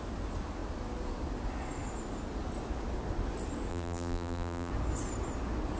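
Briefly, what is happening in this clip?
A flock of small birds calling in trees and undergrowth: many short, high, thin calls scattered throughout, over a steady low background rumble.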